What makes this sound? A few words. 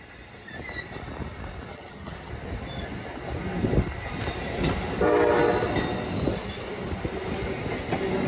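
train horn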